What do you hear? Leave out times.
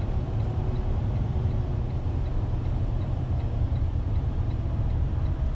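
Steady engine drone and road rumble heard inside a semi-truck's cab at highway cruising speed, with faint steady whining tones over the low rumble.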